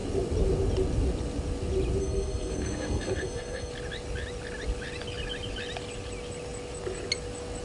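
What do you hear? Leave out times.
Wild birds calling.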